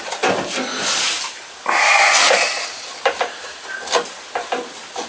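Screwdriver loosening the throttle-cable clamp screw at a small engine's carburetor linkage: small metallic clicks and faint scraping, with a louder rubbing scrape about one and a half seconds in that lasts about a second.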